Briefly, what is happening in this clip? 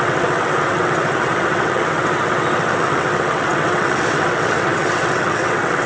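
Microwave oven running: a steady electric hum with a low buzz and fan noise.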